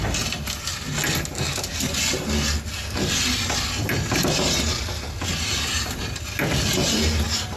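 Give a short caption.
Steel wire being wound into a spiral coil on a hand-turned pipe mandrel in a wooden stand: continuous scraping and creaking with many irregular clicks and knocks.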